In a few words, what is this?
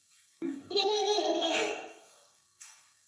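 electronic keyboard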